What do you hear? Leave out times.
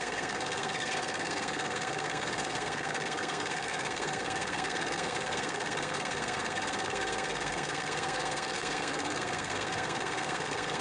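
A steady, unchanging hiss with a faint constant hum running through it, starting abruptly after silence.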